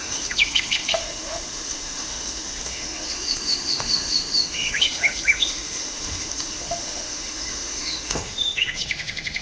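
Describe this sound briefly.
Curry paste and chicken sizzling in a nonstick frying pan, a steady high hiss, with several short bursts of quick, high chirping sounds.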